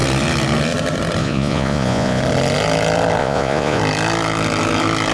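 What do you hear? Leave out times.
Several racing quads with engines over 450 cc revving hard around a dirt track, their pitches rising and falling as riders accelerate and back off.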